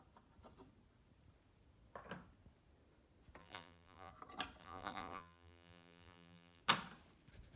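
Clinks and scrapes of a gas cooktop's burner plates and rings being lifted off and handled, with a ringing metallic clatter about four to five seconds in and one sharp, loud clank near seven seconds.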